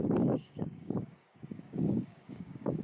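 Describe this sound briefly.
Wind buffeting the phone's microphone.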